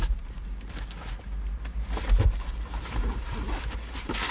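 Package being opened by hand: rustling and handling of the wrapping, loudest right at the start, with a low thump about two and a half seconds in.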